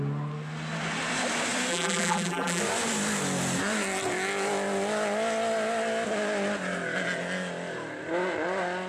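Rally car engine revving hard as the car slides sideways through a dusty bend, tyres scrabbling and flinging grit with a steady hiss. The engine note dips about four seconds in and climbs again, wavers once more near the end, then fades as the car pulls away.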